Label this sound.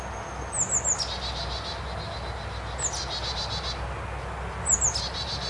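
animal call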